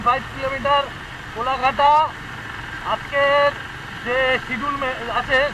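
A person's voice talking, over the steady running of a motorcycle and its road noise.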